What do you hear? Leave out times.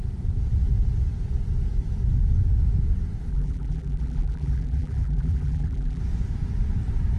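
Street traffic: a steady low rumble of road vehicles.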